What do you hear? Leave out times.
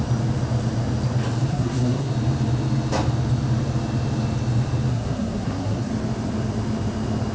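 Water running hard from a tap into a kitchen sink.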